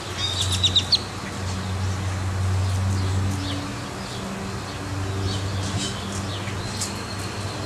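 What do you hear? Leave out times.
House sparrows chirping.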